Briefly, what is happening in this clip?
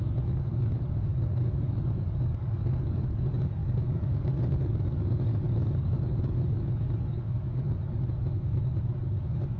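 A steady low rumble.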